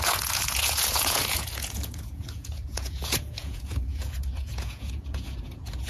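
Crinkling and rustling for about two seconds, then a thick deck of game cards being thumbed through by hand, the card edges flicking in quiet, scattered clicks.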